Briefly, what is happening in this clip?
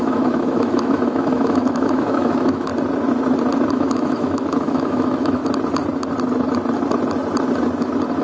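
Ducati Hypermotard's V-twin engine running while riding on a dirt road, holding steady revs with no clear rise or fall.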